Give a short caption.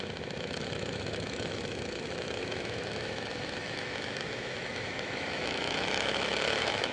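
Motorcycle engines running as a group ride pulls away from a stop and gathers speed, the sound growing steadily louder.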